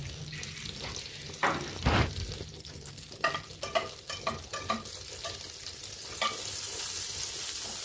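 Butter and a little oil sizzling as the butter melts and foams in a nonstick frying pan, with scattered taps and scrapes of a wire whisk moving the butter around. The sizzle gets louder about six and a half seconds in.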